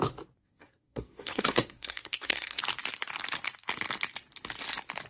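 A small packaging bag crinkling and rustling in the hands as it is opened to get at the toy inside: a few crackles, a short pause, then continuous crinkling from about a second in.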